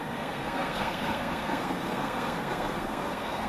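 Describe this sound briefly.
Steady hiss and scrape of edges sliding over packed snow on a downhill run, mixed with wind rushing over the camera microphone.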